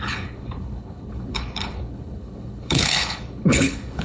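Pennies being struck with the hand and sent sliding across a wooden shove ha'penny board, with faint clicks at first and then two sharp hits with short scraping tails near the end.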